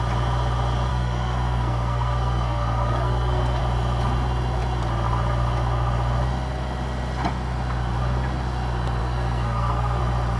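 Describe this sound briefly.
Diesel engines of a JCB 3DX backhoe loader and a Mahindra 595 DI tractor idling side by side, a low steady running sound with a few small clicks.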